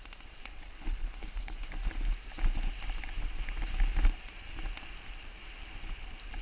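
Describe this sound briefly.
Two huskies running in harness, their footfalls rapid and rhythmic on a packed dirt trail, as they pull a bike whose tyres roll and rattle over the ground. A strong low rumble of wind buffets the handlebar microphone throughout.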